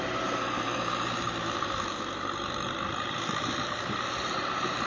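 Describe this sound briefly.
Diesel farm tractor engine running steadily as it works a flooded, muddy rice field with a front blade, with a few brief thumps.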